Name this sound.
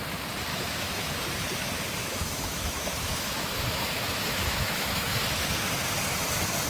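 flowing water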